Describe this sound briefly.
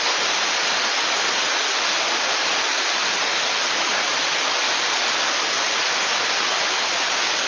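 Steam boiler safety valve blowing off in a pop test at 14 kgf/cm².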